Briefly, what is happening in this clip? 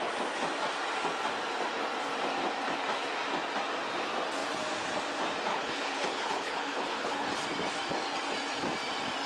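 New York City Subway train running past a station platform with a steady rumble of wheels on rail.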